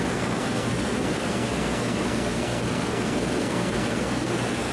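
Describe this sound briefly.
Aquarium filtration and aeration running: a steady rush of moving water with a faint low hum.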